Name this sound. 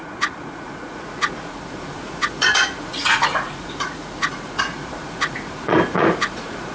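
clock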